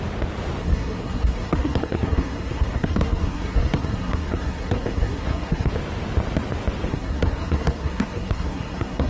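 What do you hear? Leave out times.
Fireworks display.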